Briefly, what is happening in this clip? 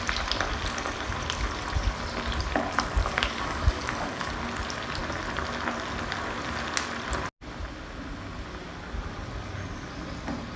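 Semolina-coated potato fingers deep-frying in hot oil.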